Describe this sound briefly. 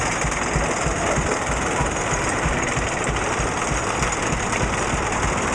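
Wooden kiddie roller coaster running, a steady rapid mechanical clatter and rumble heard from right beneath the track structure.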